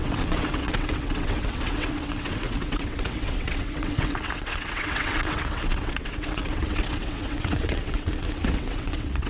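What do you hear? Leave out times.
Mountain bike riding fast down a dirt and gravel trail: continuous tyre rumble and wind noise on the camera mic, with many small rattles and clicks from the bike and loose stones, and a steady low hum.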